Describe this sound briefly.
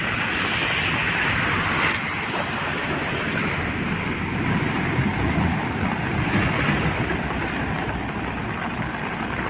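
Vehicles driving through a flooded road, their engines running under a steady rushing splash of water.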